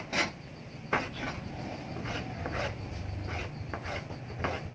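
Kitchen knife slicing tomatoes on a plastic cutting board: irregular sharp taps of the blade meeting the board, roughly one every half second, the loudest about half a second in.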